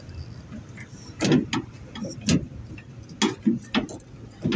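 Irregular sharp metallic clicks and knocks, about eight over a few seconds, as a metal tool works at the lock and latch linkage inside a Toyota HiAce door to get the door lock out.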